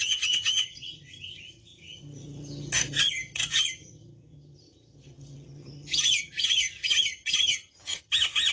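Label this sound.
myna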